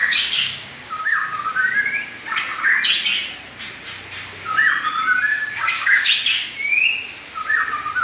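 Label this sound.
bird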